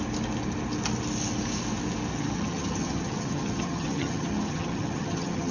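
Slices of Spam sizzling in a frying pan, with a few scattered spits, over a steady low hum.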